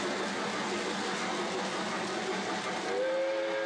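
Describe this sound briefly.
O-gauge three-rail model freight cars rolling steadily along the track.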